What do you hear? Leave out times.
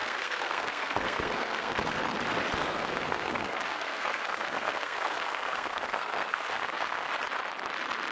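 Rushing, crackling noise of a downhill ride: wind on the microphone and tyres over a rough, stony track, with deeper rumbles coming and going several times.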